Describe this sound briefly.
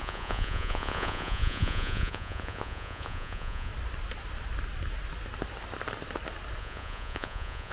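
Heavy rain falling steadily, a dense hiss of countless drops striking surfaces close by.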